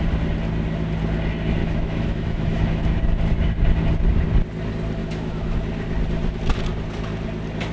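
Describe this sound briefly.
Engines running steadily with a low hum.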